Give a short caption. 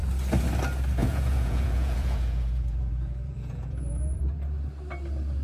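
Heavy diesel engines of an L&T-Komatsu PC200 excavator and an Ashok Leyland tipper truck running with a steady low rumble as the excavator loads the truck.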